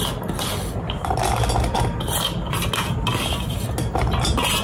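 Chopped onions being pushed off a stainless steel plate into a steel pot: a series of light clinks and scrapes as the plate knocks and rubs against the pot rim, with the pieces dropping in.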